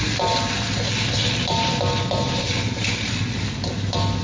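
Pounded chilli, shallot and garlic paste sizzling in hot oil in a wok as it is stir-fried. The spatula strikes the wok about five times, each a sharp clink that rings briefly.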